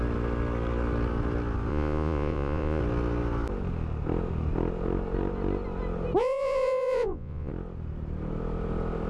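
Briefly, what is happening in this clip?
Motorcycle engine running under way, its note climbing again and again as the bike pulls through the gears.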